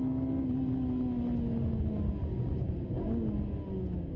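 Ferrari 360 Modena's 3.6-litre V8 heard from inside the cabin, held steady at high revs, then dropping in pitch about two seconds in, with a short rise a second later before falling again.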